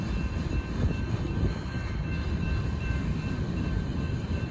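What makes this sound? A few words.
freight train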